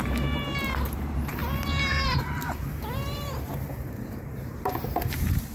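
A cat meowing three times, each meow rising and then falling in pitch.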